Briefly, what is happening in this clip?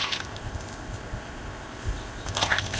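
Brine splashing and dripping in a metal pot as wet pieces of marinated beaver tail are lifted out one at a time and laid on a wire grill rack.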